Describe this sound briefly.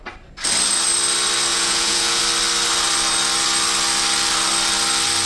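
Light clicks and taps of tools.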